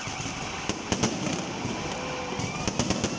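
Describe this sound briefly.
An aerial fireworks display: shells bursting in a rapid, irregular string of bangs over continuous crackling.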